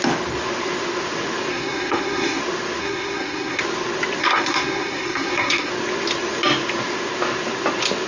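Cornstarch-thickened pineapple sauce simmering gently in a roasting pan, with scattered sharp pops and clicks over a low steady hum. Near the end a slotted spatula goes into the sauce, ticking against the pan.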